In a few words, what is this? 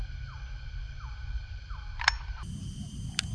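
fishing reel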